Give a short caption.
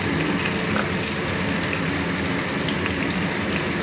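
Freshly added cabbage sizzling in hot oil with garlic and carrots in a nonstick wok: a steady crackling hiss with a few faint pops. A steady low hum runs underneath.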